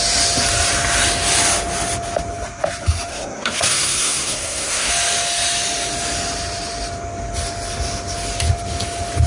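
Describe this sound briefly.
Plastic Lego pieces being handled and pressed together: soft rubbing and rustling.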